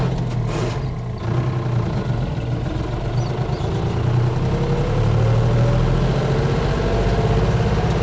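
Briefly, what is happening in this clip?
Farm tractor engine running steadily under way, heard from the driver's seat.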